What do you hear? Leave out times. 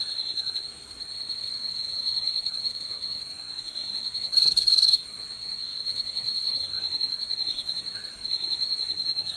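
Crickets chirping in a steady chorus of fast trills, all at one high pitch. Several louder, closer bursts stand out.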